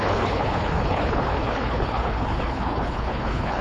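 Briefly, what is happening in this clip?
Urban road traffic noise picked up by an outside-mounted camera on a vehicle standing in a queue.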